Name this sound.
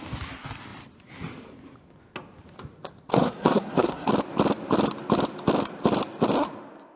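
hammer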